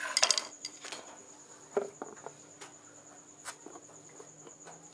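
A plastic perfume bottle being handled and its cap worked open with a thin metal tool: scattered light clicks and taps, with a brief squeak near the start.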